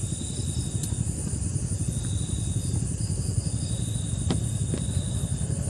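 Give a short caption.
Night insects calling: a steady high-pitched cricket trill.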